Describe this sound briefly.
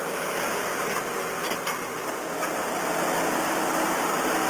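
Small aircraft tow tug's engine running steadily as it tows a plane.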